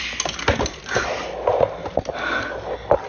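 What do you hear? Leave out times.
A run of sharp, close knocks and rustles from handling, irregular and uneven in loudness.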